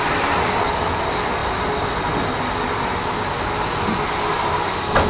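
Tram running along the track: steady running noise with a thin high whine held throughout, and a couple of sharp knocks near the end.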